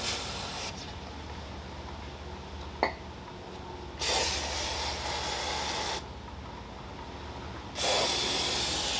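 Aerosol brake cleaner sprayed through its straw onto a new brake rotor to degrease it, in hissing bursts. One burst stops about a second in, a two-second burst starts about four seconds in, and another starts near the end. A short click comes about three seconds in.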